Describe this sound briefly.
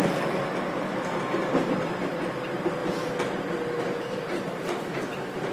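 Interior running sound of a JR Kyushu 813 series electric multiple unit motor car: steady wheel and track rumble with repeated clicks over rail joints.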